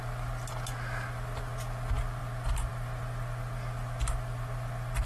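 Scattered keystrokes and clicks on a computer keyboard, a few single taps and then a quick cluster near the end, over a steady low hum.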